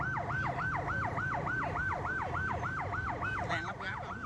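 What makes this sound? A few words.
siren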